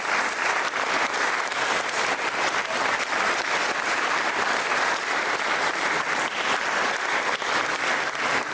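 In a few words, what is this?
applause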